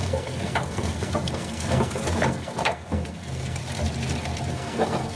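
Industrial shaft shredder's cutter discs chewing thick rubber fittings: irregular crunches and snaps over the steady low hum of the running drive, with a brief lull about two and a half seconds in.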